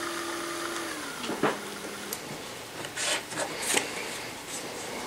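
A-OK AM25 lithium-ion tubular shade motor running unloaded on the bench with a faint steady hum. Its pitch slides down as it stops, about one and a half seconds in. A click and a few faint clicks and rustles follow.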